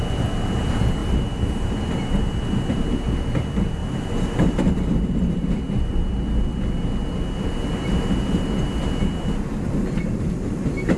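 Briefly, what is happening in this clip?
Subway train running at speed, heard from the front of the lead car: a steady rumble of wheels on rail.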